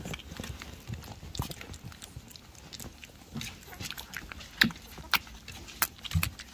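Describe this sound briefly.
Three-week-old German Pinscher puppies nursing from their mother: a run of quick wet sucking and smacking clicks.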